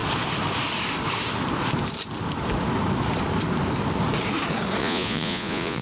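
Nylon fabric rustling and rubbing as a puffy sleeping bag is stuffed and a sleeping mat is rolled up. There is a short break about two seconds in.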